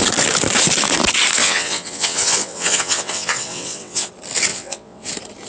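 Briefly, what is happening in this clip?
A sheet of grid paper being handled and folded by hand, crinkling and rustling.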